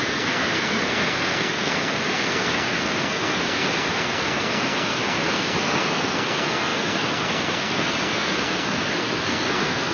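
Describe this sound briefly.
Steady rushing wash of ocean surf, an even noise with no distinct wave crashes standing out.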